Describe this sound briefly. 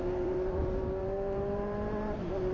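Motorcycle engine pulling through the gears: its pitch climbs steadily.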